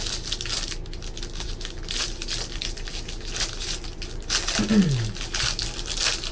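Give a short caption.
Trading-card pack wrapper of a 2013 Panini Black football hobby pack crinkling and tearing as it is ripped open by hand, a dense run of crackles.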